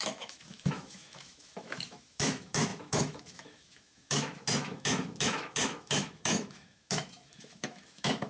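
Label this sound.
hammer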